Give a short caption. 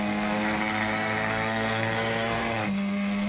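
Ford Kent 1600 four-cylinder engine of a Swift SC92 Formula Ford racing car, heard on board at full throttle.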